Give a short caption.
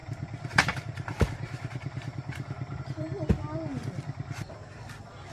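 Scattered sharp knocks and clicks of bamboo being handled and fitted on a bamboo coop wall.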